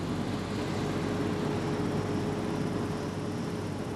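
Steady hiss of small gas burner jets heating the pipe that carries molten sodium. A faint steady hum comes in about a second in.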